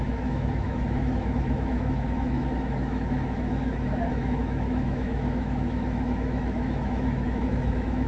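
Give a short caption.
Steady drone of a shop fan and a running laundry machine, with a low hum that pulses in a regular rhythm.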